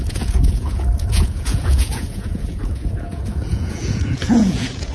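German Shepherd puppies playing, with one short dog vocal sound that falls in pitch about four and a half seconds in, over a low rumble on the microphone.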